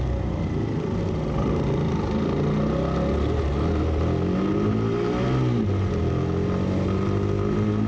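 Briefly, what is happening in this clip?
Suzuki GN125H's air-cooled single-cylinder four-stroke engine pulling away and riding along.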